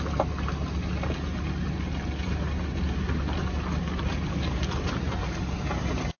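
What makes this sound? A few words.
vehicle engine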